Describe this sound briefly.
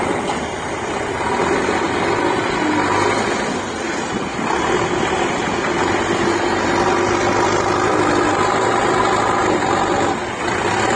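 JCB backhoe loader's diesel engine working hard as the front bucket digs and lifts soil.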